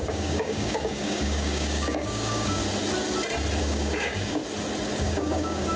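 Chopped tomatoes, onions and peppers frying in a nonstick pan, sizzling steadily while a wooden spatula stirs them, scraping and tapping against the pan many times.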